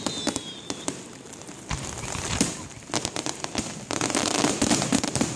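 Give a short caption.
Fireworks display.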